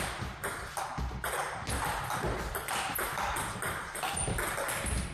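Table tennis rally: the ball clicks sharply off the bats and the table, about three hits a second.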